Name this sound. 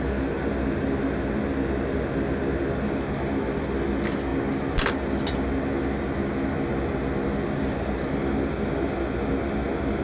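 machine hum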